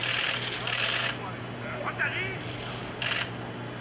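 Football training drill: players' brief shouts and calls, with a few short sharp sounds of footballs being struck, over a steady low hum.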